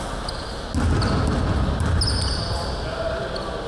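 Basketball bouncing on a hardwood gym floor, echoing in a large hall: one hard bounce about a second in and a lighter one about a second later. Short sneaker squeaks and faint voices sound in the background.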